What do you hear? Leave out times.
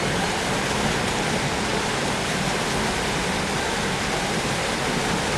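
Steady rushing and splashing of river water as a packed herd of wildebeest plunges off the bank into the river and swims across.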